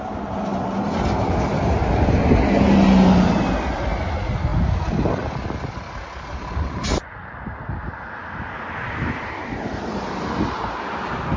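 City transit bus driving past close by, its engine sound building to a peak about two and a half seconds in. After an abrupt cut, quieter road noise follows as another bus approaches from farther off.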